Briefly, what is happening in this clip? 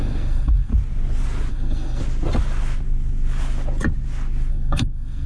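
A 2007 Mitsubishi Lancer's 1.6-litre 4G18 four-cylinder engine drones steadily, heard from inside the car while driving.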